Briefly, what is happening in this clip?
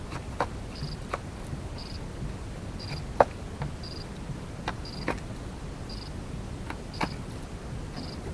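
Sharp irregular taps of a pheasant pecking at food, six in all.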